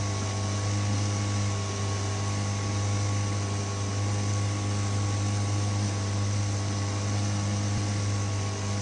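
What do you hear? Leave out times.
Small outboard motor running steadily under way, a constant engine hum over a steady hiss.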